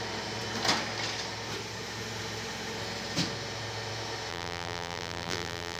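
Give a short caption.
Molding machine for shoe buckles running through its cycle.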